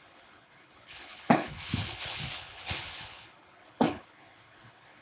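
Stuffing rustling as it is pushed into a crocheted amigurumi leg, lasting about two seconds, with soft handling thumps. A sharp knock comes about one and a half seconds in and another about two and a half seconds later.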